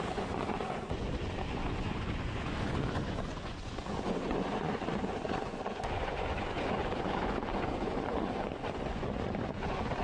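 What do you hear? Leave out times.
Wind rushing over the microphone while skiing downhill.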